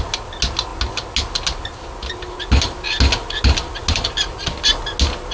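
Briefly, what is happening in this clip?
Hand brayer rolling acrylic paint across a gel printing plate: a sticky, crackling sound with many irregular clicks as the roller works the tacky paint out.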